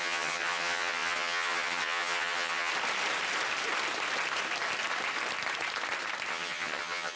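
Studio audience applauding, the clapping thinning into separate claps near the end.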